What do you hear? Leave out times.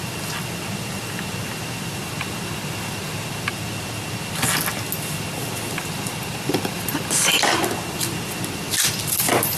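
Steady low room hum while a clear acrylic stamp block is held pressed on card stock.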